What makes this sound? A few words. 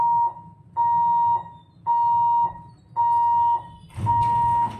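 level crossing alarm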